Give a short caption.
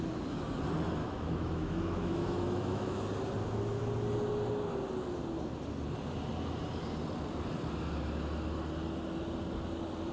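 Road traffic on a busy street.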